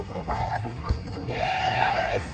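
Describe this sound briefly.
Children shouting and calling out during play.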